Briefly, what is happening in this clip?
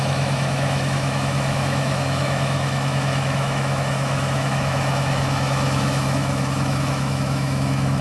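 ISEKI 325 rice combine harvester running steadily as it cuts rice, a constant engine drone with the hum of its machinery.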